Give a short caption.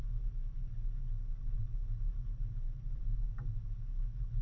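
Boat's twin outboard motors running with a steady low rumble.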